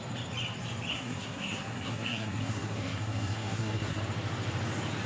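Low, steady rumble of a GE diesel-electric locomotive still out of sight, slowly growing louder as the train approaches. Small birds chirp over it in the first half.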